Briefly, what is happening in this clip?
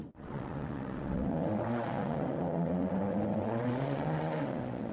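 A car engine running with a garage echo.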